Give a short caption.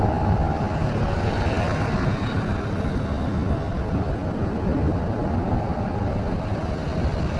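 Continuous road-traffic noise of cars, trucks and motorcycles.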